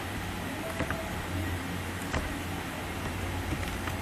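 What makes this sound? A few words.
mouse click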